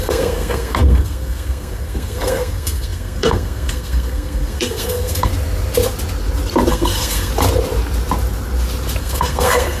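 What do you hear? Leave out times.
Wooden spatula stir-frying rice in a large pot, scraping through the rice and knocking irregularly against the pot's sides and rim.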